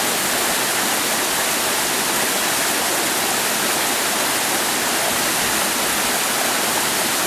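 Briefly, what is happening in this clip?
Waterfall of about 25 metres crashing down a rock face into a pool: a steady, dense rush of falling water.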